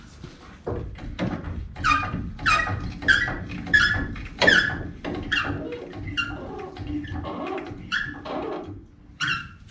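Hydraulic floor jack being pumped by its long handle, a squeak and a clunk on each stroke about every half second, lifting the front wheel to compress the spring-less coilover shock.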